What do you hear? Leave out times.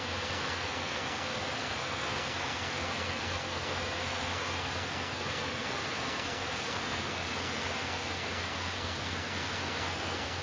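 Steady rushing noise on the open deck of a moving ferry: churning wake and wind, over a low steady drone from the ship's engines.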